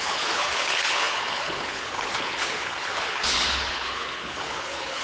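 Ice hockey play: skate blades scraping on the ice with sharp clacks of sticks and puck, and a low thud about three seconds in, in a reverberant rink.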